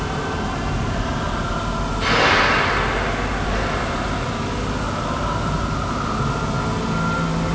SBG, Puigneró, antigua fábrica - Almacén Fundició Benito
Ambiente de trabajo en uno de los espacios de la antigua fábrica Puigneró que han sido reocupados por la Fundició Benito. Es Agosto y apenas hay una veintena de los alrededor de sesenta trabajadores habituales.